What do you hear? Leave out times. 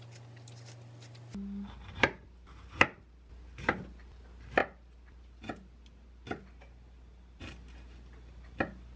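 Kitchen knife chopping roasted sweet potato on a wooden cutting board.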